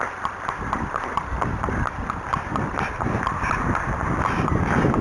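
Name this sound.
horse hooves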